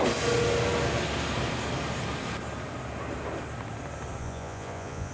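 Heichiku Railway diesel railcar No. 408 running away down the track, its engine and wheel noise fading steadily as it recedes. A steady whine heard at the start stops about half a second in.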